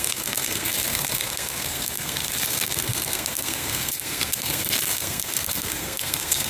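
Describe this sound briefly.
Open wood fire crackling under a whole fish roasting on a bamboo rack, with many irregular sharp pops and snaps.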